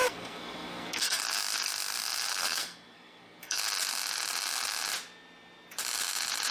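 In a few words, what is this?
MIG welder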